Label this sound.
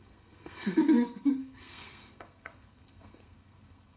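voice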